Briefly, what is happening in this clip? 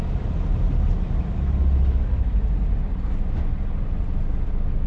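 Scania truck's engine and road noise heard from inside the cab while driving: a steady low rumble, with three brief, faint high-pitched sounds scattered through it.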